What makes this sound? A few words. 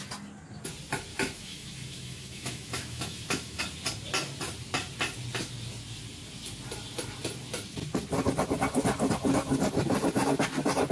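hand plane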